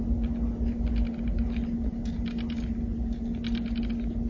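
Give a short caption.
Megabass Taco-Le Shake 90 octopus lure shaken in the hand, rattling in quick bursts of clicks.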